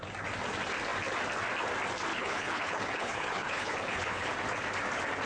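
Audience applauding: many people clapping together, breaking out at once and keeping on at a steady level.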